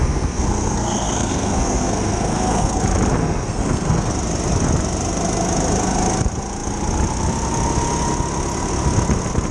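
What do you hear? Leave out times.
Indoor racing go-kart running at speed.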